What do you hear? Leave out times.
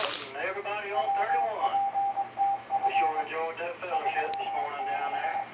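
Voices coming in over a Galaxy Saturn CB base radio's speaker, thin and hard to make out, with a steady whistling tone over them at two points.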